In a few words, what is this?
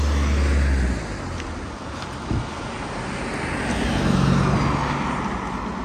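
vehicle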